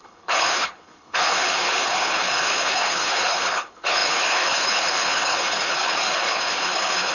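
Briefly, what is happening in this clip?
Drill-driven Flexshaft drain cleaner spinning its cable inside a blocked sink drain pipe.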